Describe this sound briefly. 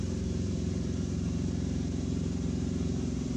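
An engine running steadily, a constant low drone that does not rise or fall.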